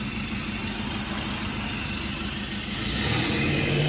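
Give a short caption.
Toyota Kijang Innova's four-cylinder turbodiesel idling.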